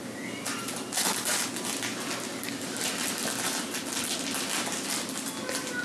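Two Yorkshire terrier puppies tugging and tussling over a stuffed toy on carpet: faint, irregular scuffling and rustling, loudest about a second in, with a brief faint squeak near the end.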